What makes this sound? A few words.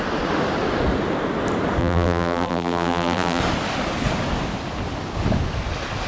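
ocean waves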